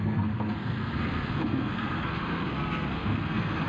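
Diesel engine of a crawler bulldozer running steadily.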